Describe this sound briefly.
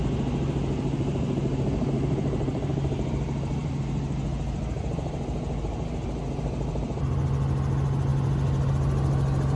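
Helicopter in flight heard from inside the cabin: a steady engine and rotor drone with a strong low hum.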